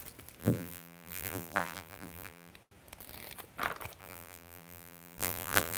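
Paper being torn open and crinkled by hand as a sealed printed review guide is unsealed: scattered handling clicks and rustles, then a denser stretch of tearing and rustling from about five seconds in.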